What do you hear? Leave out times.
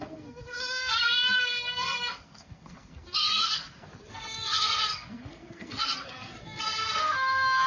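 Goats bleating again and again, over a dozen wavering, quavering calls one after another, some overlapping.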